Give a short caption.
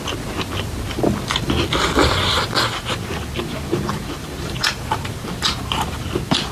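Close-up eating sounds of a person eating a rice-and-curry meal: chewing with many sharp, wet mouth clicks and crunches, and a few louder noisy bursts.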